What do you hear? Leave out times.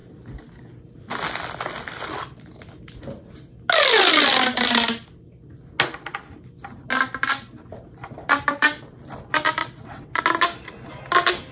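Corrugated plastic pop tubes being stretched and squashed, their ribs snapping out and in with rapid runs of pops.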